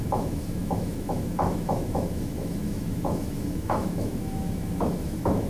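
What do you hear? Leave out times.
Marker writing on a whiteboard: a run of short, irregular strokes and squeaks as letters are written, over a low steady room hum.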